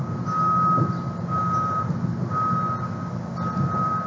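A vehicle's reversing alarm beeping steadily, one high single-tone beep about once a second, over a low rumble.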